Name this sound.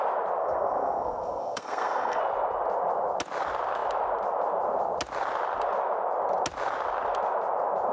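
pistol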